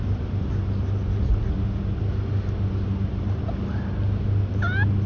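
A steady low mechanical hum, with a brief high-pitched puppy whine about four and a half seconds in.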